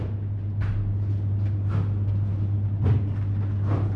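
Steady low hum from a bank of refrigerated display cases, with irregular knocks and clicks over it.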